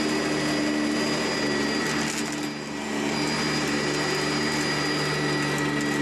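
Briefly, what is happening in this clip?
Sanitaire SC679J commercial upright vacuum running steadily with a high whine, pushed across low-pile carpet.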